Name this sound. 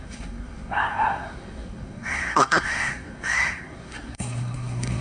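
crow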